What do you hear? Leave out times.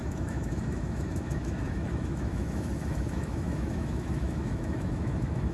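Diesel locomotive engine running with a steady low rumble.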